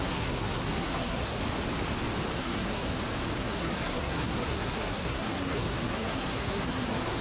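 Spillway outflow churning into a river as turbulent white water: a loud, steady rush of water.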